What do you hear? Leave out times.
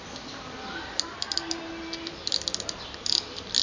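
Spinning fishing reel, size 4000, clicking as it is worked by hand: several runs of rapid ratcheting clicks with short pauses between them.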